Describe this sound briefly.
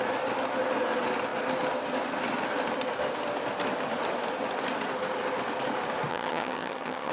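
Lionel O gauge model train running along its track, heard from aboard: a steady rolling rattle of wheels on the rails with a faint steady hum and many small clicks.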